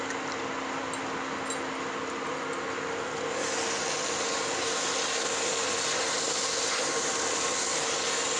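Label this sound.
frying food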